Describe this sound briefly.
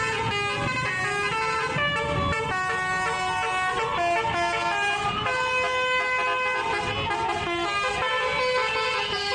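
Tour bus's multi-trumpet basuri 'telolet' horn playing tunes note after note, over engine and traffic noise.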